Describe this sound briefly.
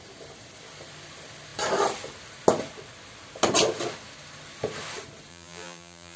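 Egg noodles stir-fried on a high flame in a metal pan.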